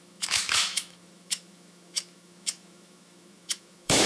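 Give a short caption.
Pistol shots.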